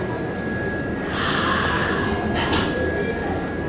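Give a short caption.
Several soft, breathy puffs of air blown out through the mouth.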